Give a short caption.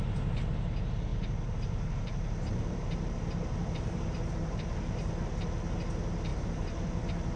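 Semi truck's diesel engine running, heard from inside the cab, with a steady light ticking from the turn signal for much of the time.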